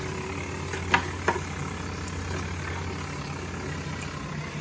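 A steady low hum, with two short, sharp knocks about a second in.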